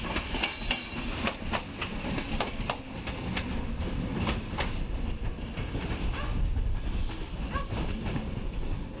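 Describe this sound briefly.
Passenger train rolling slowly through a station, its coach wheels clacking irregularly over rail joints and switches above a steady low rumble.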